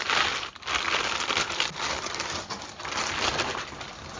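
Clear plastic wrapping crinkling in repeated rustles as a tripod is handled and pulled out of it.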